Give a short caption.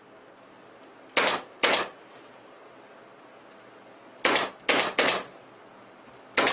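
Pneumatic upholstery staple gun firing staples through fabric to back-tack it along the top edge of a wall, about thirteen sharp shots in uneven groups of two to four.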